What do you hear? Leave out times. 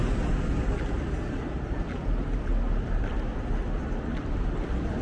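Busy beach ambience: a steady low rumble under a wash of background noise.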